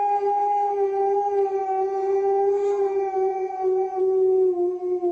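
A husky-type dog howling: one long howl held on a steady pitch, dropping slightly near the end.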